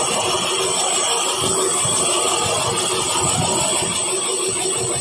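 Cylinder boring machine running steadily, its boring bar cutting down through the bore of a motorcycle cylinder block, a continuous even machine hum with a thin high whine.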